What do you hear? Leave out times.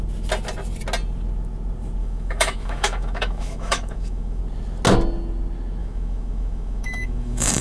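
Microwave oven being loaded and started: soft knocks of a plate going in.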